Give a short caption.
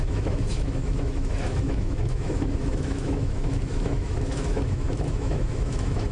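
North Shore Line 749, an electric interurban car, running along the track as heard from inside the car. It makes a continuous rumble with a steady low hum, and scattered clicks and knocks from the wheels on the rails.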